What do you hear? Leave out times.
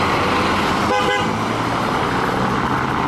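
Scania-engined coach driving off along a cobbled street, its engine running steadily under road noise.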